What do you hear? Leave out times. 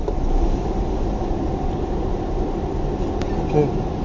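Car engine running, heard from inside the cabin, as the car creeps forward and waits.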